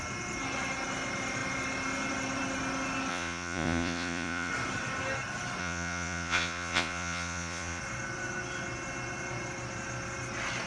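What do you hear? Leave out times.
Servo-hydraulic CNC folding machine humming steadily.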